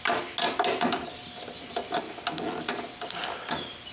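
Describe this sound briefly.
Screwdriver and wire ends clicking and scraping against the terminal screws of a garage door opener as the wires are fastened: scattered sharp clicks.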